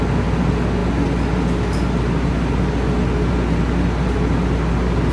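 Steady low mechanical hum with several held low tones, and a brief high hiss near the end.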